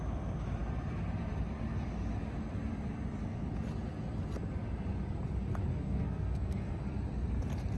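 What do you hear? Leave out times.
Steady low rumble of road traffic crossing the bridge overhead, with a few faint ticks.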